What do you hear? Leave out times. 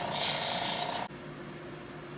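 Small shop power tools finishing a wooden wand, one after another: the wood lathe spinning the wand while a cloth rubs it.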